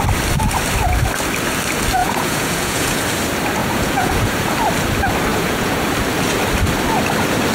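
Wild turkeys giving faint, short, soft calls, about a dozen brief notes scattered unevenly, with a couple of faint ticks among them.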